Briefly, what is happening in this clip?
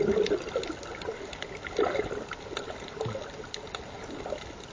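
Underwater ambience picked up by a submerged camera: a muffled, steady watery rush with scattered sharp clicks and crackles.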